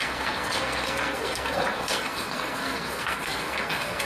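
Vintage East German 'Bat' gasoline blowtorch burning with a loose yellow flame, crackling and sputtering irregularly at the burner head. The yellow flame is the sign that the burner is not yet hot enough to vaporise the gasoline properly.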